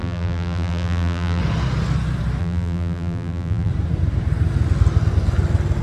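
Motor vehicle traffic running steadily with a low rumble, the noise swelling about one and a half seconds in and again about four and a half seconds in as vehicles pass.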